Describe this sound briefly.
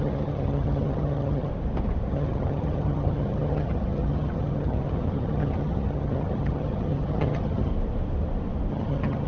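Steady engine and road drone of a lorry heard from inside its cab while driving along, with a few faint clicks.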